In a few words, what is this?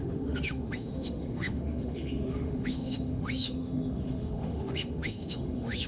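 animal calls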